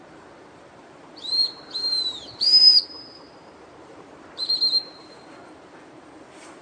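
A handler's gundog whistle giving commands to a retriever in the field. Three short blasts come in quick succession about a second in, then one more fluttering blast about four and a half seconds in.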